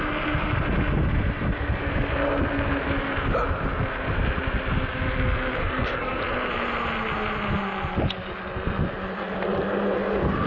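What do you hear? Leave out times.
Electric hub motor of an Ecotric 20-inch e-bike whining as it rides.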